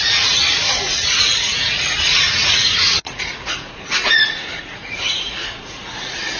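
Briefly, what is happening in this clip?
Parrots chattering in a dense, steady high-pitched din. After a sudden cut it is quieter, with a few short, sharp squawks.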